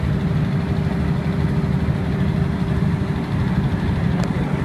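Electric centrifugal air blower running steadily to keep an inflatable ring inflated: a continuous low motor hum and fan rush with a steady tone.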